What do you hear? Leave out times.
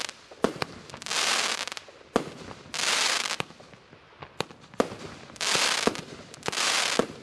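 A 238-shot compound fireworks cake firing.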